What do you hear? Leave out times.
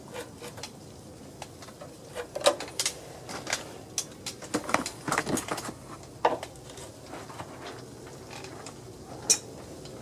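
Irregular metal clinks and knocks from an adjustable wrench working the oil drain fitting on an air compressor pump's crankcase, with a plastic oil drain pan being handled.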